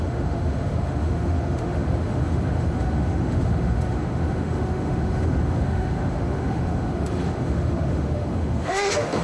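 Steady car engine and road noise heard from inside the cabin of a moving car. Near the end a child's crying comes in.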